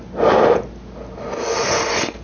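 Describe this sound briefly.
Hot fish cake broth slurped from a wooden ladle.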